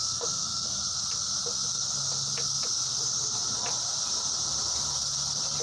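A small model airplane engine that is not running, turned over by hand to start it: a few faint, irregular clicks over a steady high-pitched hiss.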